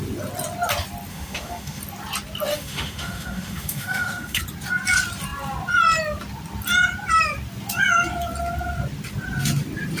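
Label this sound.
animal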